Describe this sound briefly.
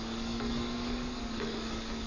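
Motorcycle engine running at a steady cruise with wind rush on the helmet-camera microphone, its hum easing slightly lower in pitch.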